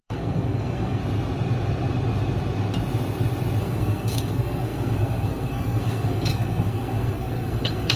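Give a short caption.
A pot of pork boiling on the stovetop with a steady low rumble.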